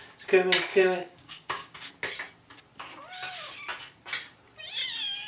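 Hungry kittens meowing for food: a couple of faint high meows midway and a louder, longer, wavering one near the end. A man's brief word and a few sharp clicks come in between.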